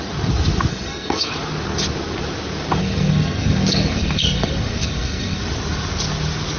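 Tennis rally on a hard court: sharp racket-on-ball strikes and ball bounces, the loudest about a second in, with a few short shoe squeaks, over a steady low hum.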